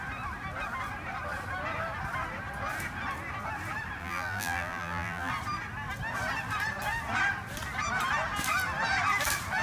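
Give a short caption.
A flock of geese honking, many overlapping calls at once.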